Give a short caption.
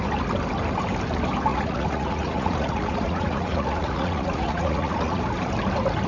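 Small garden fountain: a water jet splashing steadily back into its stone basin.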